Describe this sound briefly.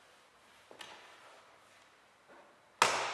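Plastic door-panel retaining clips popping out of a 2017 Opel Astra K rear door as the panel is pulled off.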